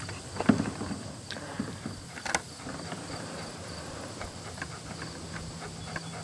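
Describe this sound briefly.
Knocks against a plastic kayak hull and small splashes as a channel catfish is handled aboard.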